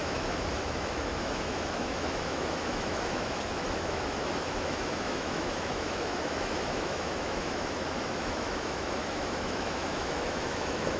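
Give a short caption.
Fast-flowing river rushing steadily, running high and dark after heavy rain.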